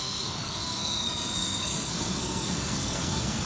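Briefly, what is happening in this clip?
Gulfstream IV-SP business jet taxiing, its twin Rolls-Royce Tay turbofans running at low thrust.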